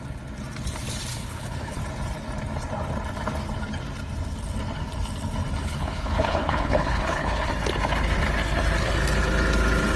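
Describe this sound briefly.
A vehicle engine idles steadily, growing louder.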